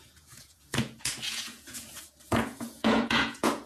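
A deck of oracle cards is picked up off a wooden table and shuffled. There is a soft scrape and rustle about a second in, then a quick run of card slaps and riffles near the end.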